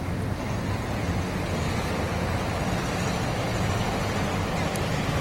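Steady road traffic noise with a low engine hum of vehicles running on the roadway.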